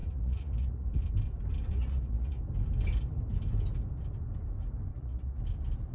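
Road and engine noise of a moving pickup truck heard from inside the cab: a steady low rumble with frequent faint clicks and rattles over it.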